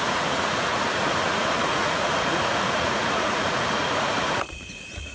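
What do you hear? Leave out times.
Steady rushing of river water over rocky rapids, an even hiss with no pitch.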